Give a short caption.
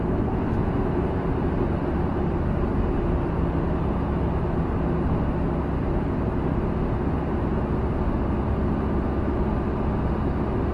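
Steady road and engine noise of a car driving through a road tunnel, heard from inside the cabin: a constant low rumble with a faint hum.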